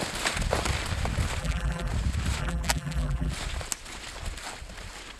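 Footsteps crunching in powdery snow as several hikers walk single file. A heavy low rumble on the microphone is loudest until about three and a half seconds in, with a couple of sharp clicks.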